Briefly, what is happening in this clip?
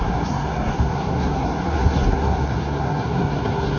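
Steady low machine hum, unchanging throughout, with a few brief faint swishes over it.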